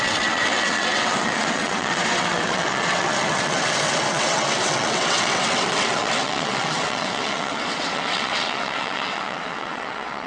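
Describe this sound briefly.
Airbus A319 jet airliner on final approach.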